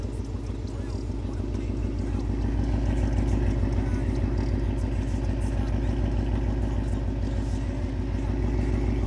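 Ford Mustang's engine and exhaust running at low speed as the car rolls slowly away. The exhaust note is louder from about two and a half seconds in and eases off near the end.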